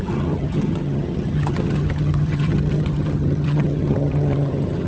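Toyota Carina A63's 4A-G twin-cam four-cylinder through its muffler, revved twice as the car pulls away, the pitch rising and falling back each time, over a steady low exhaust drone.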